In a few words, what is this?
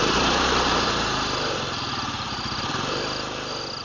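motorbike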